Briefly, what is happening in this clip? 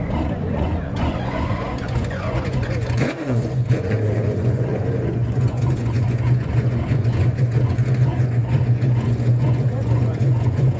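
Pagani Zonda R's V12 idling with a steady low drone.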